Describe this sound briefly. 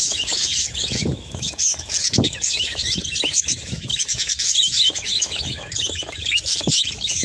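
A flock of budgerigars chattering without a break, a dense warble of high chirps and squawks, with low wing flaps now and then.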